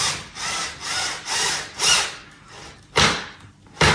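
A cordless drill working on the underside of an upturned wooden stool, in a run of five short rasping bursts about twice a second. Two sharp knocks follow near the end, louder than the bursts.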